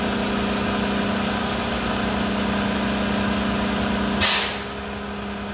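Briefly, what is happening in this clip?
Mack garbage truck's diesel engine idling steadily.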